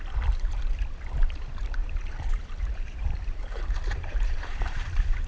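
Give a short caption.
Water sloshing and gurgling around a swimming Labrador and the GoPro housing strapped to her back, over a steady low rumble, with a few sharp knocks.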